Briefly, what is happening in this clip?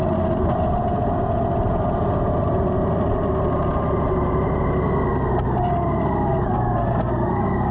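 Honda Gold Wing's flat-six engine running under way over a steady rush of wind.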